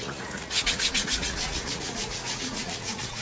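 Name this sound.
foot file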